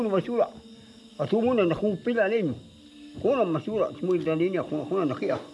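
An elderly man's voice praying aloud in his own language, in three phrases with short pauses between, over a steady background of crickets.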